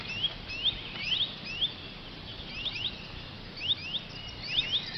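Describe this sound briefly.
Wild birds calling, a dense stream of short, quick chirps, over a steady hiss.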